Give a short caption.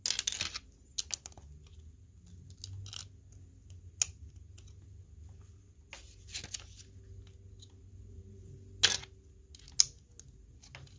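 Small hard plastic Lego pieces clicking and clattering as they are handled and pressed together during building. The clicks are scattered.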